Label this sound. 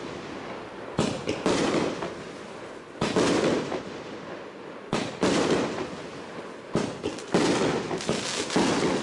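fireworks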